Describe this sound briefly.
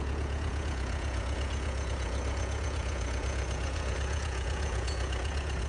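Tractor engine running steadily with a low, even hum while it pulls a plough.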